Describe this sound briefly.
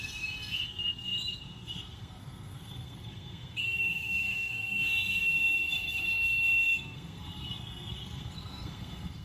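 Traffic jam: a steady low rumble of idling and creeping engines, with vehicle horns honking.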